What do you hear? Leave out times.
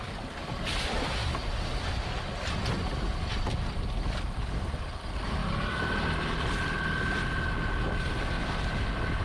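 Wind buffeting the microphone, with a few knocks as a weed-covered crab pot is heaved over the side.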